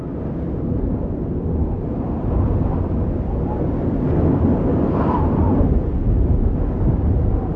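Steady low rumbling noise like wind, slowly swelling. Faint wavering tones come through near the middle and again near the end.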